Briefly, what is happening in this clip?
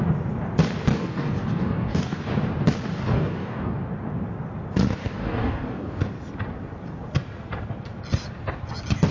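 Aerial fireworks display of a castillo de fuegos artificiales: about a dozen sharp shell bursts go off at irregular intervals over a continuous crackle and rumble of stars and smaller reports.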